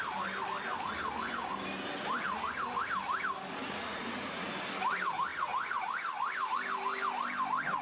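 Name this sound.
siren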